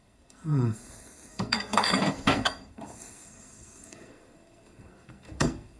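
Glass jars clinking and clattering as they are put back on a cupboard shelf, then a single knock about five and a half seconds in as the cupboard door is pushed shut. A short murmur from a man's voice comes just before the clinking.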